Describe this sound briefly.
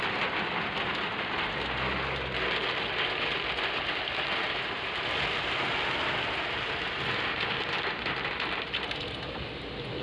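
Heavy rain pelting a car's roof and windscreen, heard from inside the cabin as a dense, steady, loud hiss of a downpour.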